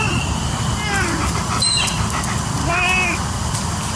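Domestic cat meowing faintly: short meows that rise and fall in pitch, one trailing off at the start, a weak one about a second in and a clearer one about three seconds in.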